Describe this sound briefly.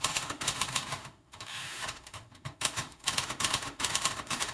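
1960 Royal Futura 800 manual typewriter: scattered clicks as paper is fed in and rolled up on the platen.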